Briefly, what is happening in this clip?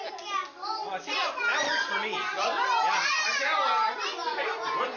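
A roomful of children talking and calling out at once, many overlapping young voices in a continuous babble.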